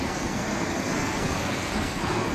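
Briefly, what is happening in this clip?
Ocean surf breaking and washing over rocks: a steady rush of waves.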